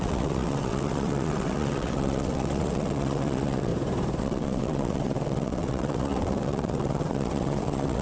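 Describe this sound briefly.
Helicopter running on the ground with its main rotor turning, heard up close as a steady, loud noise.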